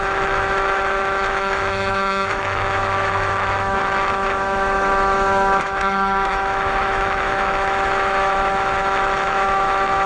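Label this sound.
CNC router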